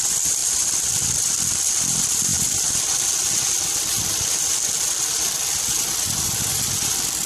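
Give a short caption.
Pulley wheels of a cable-ride trolley running along a steel cable with a steady high-pitched whir, while wind buffets the microphone in an uneven low rumble.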